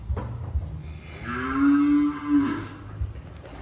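A single cow moo lasting about a second and a half, steady in pitch and dipping slightly at the end.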